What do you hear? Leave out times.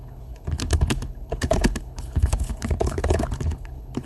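Computer keyboard being typed on, fast runs of key clicks broken by short pauses.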